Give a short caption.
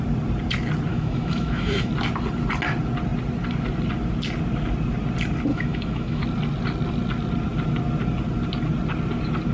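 A person slurping and chewing cold buckwheat noodles (naengmyeon).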